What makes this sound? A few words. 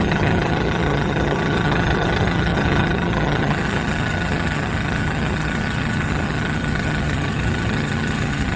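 tractor engine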